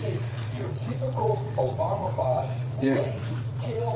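A small dog eating egg and dog food quickly from a stainless steel bowl: wet chewing and licking with small clicks, over a steady low hum.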